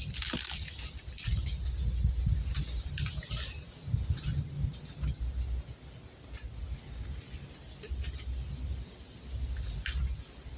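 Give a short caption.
Dry twigs and forest litter crunching and snapping as firewood is gathered by hand, with irregular sharp cracks.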